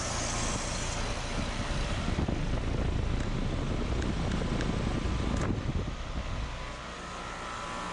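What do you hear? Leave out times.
American Standard Silver Series heat pump outdoor units running in their defrost cycle with a steady hum.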